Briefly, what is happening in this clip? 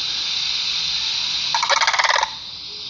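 Crane calling.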